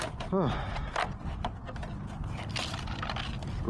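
Scattered sharp knocks and scrapes, about half a dozen spread over the few seconds.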